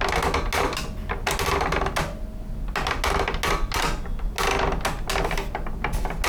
Sound effects > Objects / House appliances
squeaking of plastic desk lamp
A pinned rotating desk lamp with an articulated neck that squeaks very hard when moved. Recorded with Zoom H2.
squeaking, plastic, squeak, creak